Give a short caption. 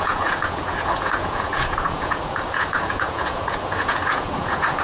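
A thin stick stirring acrylic powder and glitter in a small plastic pot, giving an irregular run of light clicks and scrapes against the pot.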